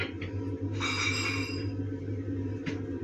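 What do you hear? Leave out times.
Water running from a bathroom tap into a basin while a small black bin is washed in it.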